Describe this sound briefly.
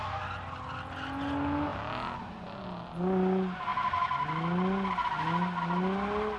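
Cars drifting on asphalt: engines revving up and down over and over while the tyres squeal and skid.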